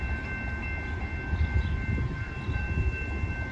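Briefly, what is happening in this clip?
Low rumble of an approaching Metra F40PHM-3 diesel locomotive and passing road traffic, with a faint, steady high-pitched chord of tones held throughout.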